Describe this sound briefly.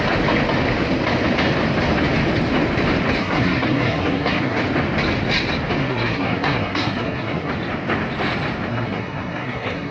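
Southern Railway 630, a 2-8-0 steam locomotive, and its passenger cars crossing a steel girder bridge.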